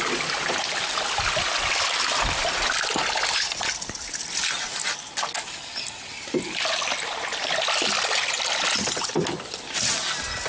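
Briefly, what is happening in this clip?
Repeated small splashes and plops on the water, with scattered clicks and knocks, from a topwater lure being cast and worked across the surface from a small boat.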